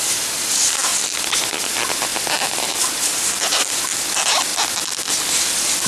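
Crochet hook and yarn working a single-crochet-two-together stitch: faint, quick scratchy rustles as the yarn is wrapped and drawn through the loops, starting about half a second in.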